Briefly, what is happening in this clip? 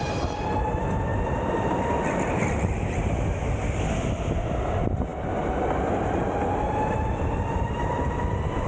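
Sodi electric go-kart running flat out on track: the electric motor's whine rises and falls in pitch with speed over a steady rough rumble of the kart at speed.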